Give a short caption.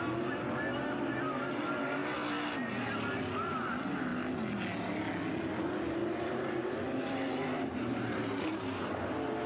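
Several dirt-track modified race cars at speed, their engines revving up and down in overlapping rising and falling pitches as they lap the oval.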